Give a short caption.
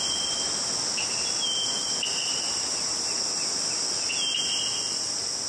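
Forest ambience.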